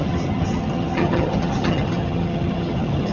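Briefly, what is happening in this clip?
Caterpillar 320D2 hydraulic excavator heard from inside its cab: the diesel engine running steadily under working load, with a couple of sharp knocks as the bucket works soil and stone.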